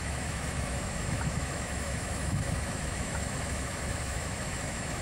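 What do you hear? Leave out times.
Steady low rumble of an idling vehicle engine.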